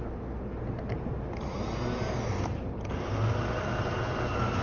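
Cordless drill driving a screw into wood. The motor starts about one and a half seconds in, stops briefly near three seconds, then runs steadily with a whine that slowly drops in pitch.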